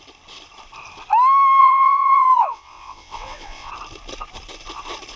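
A person's high-pitched held shriek of excitement, about a second and a half long, sliding up at the start and dropping away at the end. Afterwards, a sled sliding and bumping over icy snow, a rough rumble with uneven knocks.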